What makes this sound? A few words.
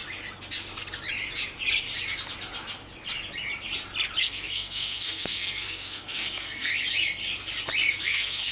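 budgie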